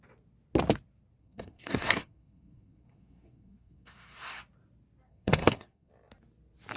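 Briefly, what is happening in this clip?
Handling noise: several sharp knocks and thumps, some in quick pairs.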